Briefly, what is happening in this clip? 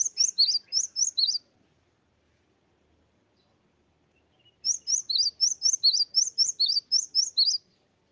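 Cinereous tit (gelatik batu) singing.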